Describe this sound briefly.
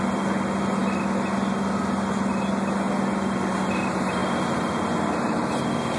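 Fire apparatus diesel engines running steadily at the fire scene.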